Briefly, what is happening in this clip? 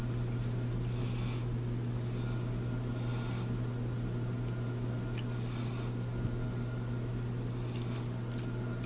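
A steady low hum, with a few faint, short clinks as melted wax is poured from a glass jar into a plastic ice cube tray.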